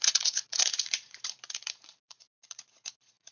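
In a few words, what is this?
foil wrapper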